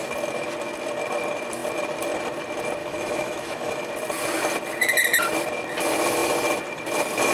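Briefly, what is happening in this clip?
Drill press driving a 2-inch hole saw through thick extruded aluminum flat bar: a steady rough cutting noise with a high ringing tone, with louder stretches.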